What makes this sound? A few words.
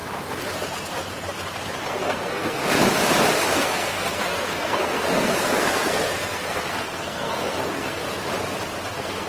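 waves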